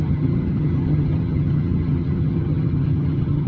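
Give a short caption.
Inside the cabin of a Boeing 737-900ER taxiing: a steady low rumble.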